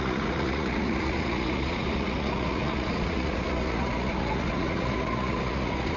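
Steady vehicle engine noise, with a faint hum running through it.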